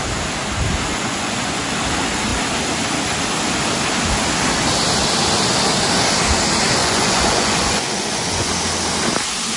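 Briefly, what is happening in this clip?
Waterfall: a steady rush of falling water that grows slowly louder.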